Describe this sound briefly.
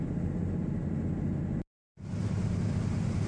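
A ferry's engine running with a steady low drone, with wind and rushing water on the microphone.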